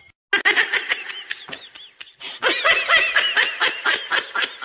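A person laughing in a quick string of short ha-ha bursts, fainter at first and louder from about two and a half seconds in.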